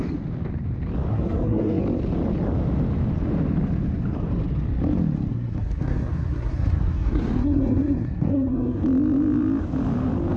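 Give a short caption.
Motocross dirt bike engine running hard at race pace, its note swelling and easing as the rider opens and closes the throttle through the corners and straights.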